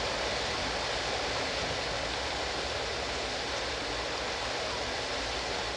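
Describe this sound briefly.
Steady rushing noise of a jungle nature-sounds recording, with no single animal call standing out.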